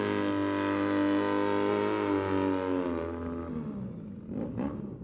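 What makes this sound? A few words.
motorcycle engine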